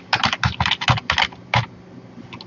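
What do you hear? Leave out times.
Typing on a computer keyboard.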